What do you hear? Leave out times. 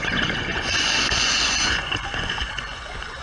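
Scuba diver breathing through a regulator underwater.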